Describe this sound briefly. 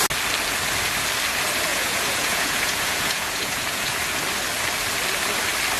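Steady hissing outdoor ambience, with a few faint, short bird calls.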